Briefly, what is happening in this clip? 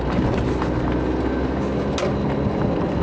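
City traffic heard from inside a moving car: a steady mix of engine and road noise.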